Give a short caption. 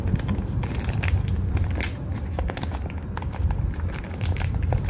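Thin plastic packaging bag crinkling and crackling as hands pull it open.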